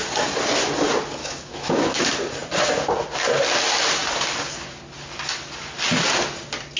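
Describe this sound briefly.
A cardboard shipping box being opened by hand: flaps pulled back and paper packing rustled and crumpled as it is pulled out, in a run of uneven scrapes and rustles with a few sharp rips.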